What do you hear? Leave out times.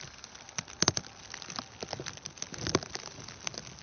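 Light rain falling.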